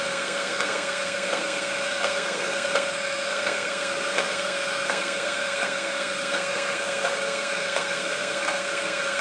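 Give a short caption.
A small motor running steadily, a constant whirring hum with a fine rapid rattle, unchanging throughout.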